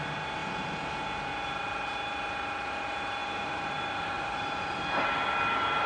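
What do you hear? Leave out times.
Z30125 radial drilling machine's spindle drive running with a steady whine of several held tones while a twist drill cuts into a workpiece clamped in a vise.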